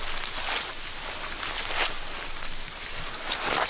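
Soft rustling and a few light clicks of a rope being looped and handled in the hands, over a steady high insect drone.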